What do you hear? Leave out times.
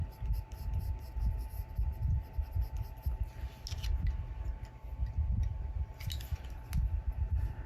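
Colored pencil strokes on paper: a Prismacolor Premier pencil lead rubbing in quick, irregular short scratches while shading.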